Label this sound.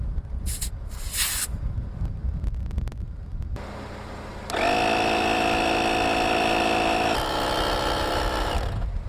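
air compressor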